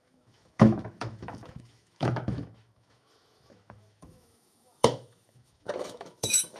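Several separate dull knocks and thunks of wooden workpieces being handled and set down, spaced a second or more apart, then a few light metallic clinks near the end.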